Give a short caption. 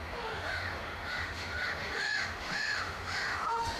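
Many birds calling at once: a dense, continuous chorus of short harsh calls overlapping throughout, over a low steady hum.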